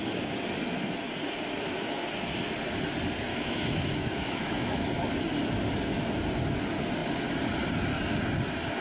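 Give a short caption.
Boeing 737 Classic's twin CFM56 turbofan engines running at low taxi power: a steady jet rush and rumble with a faint high whine on top.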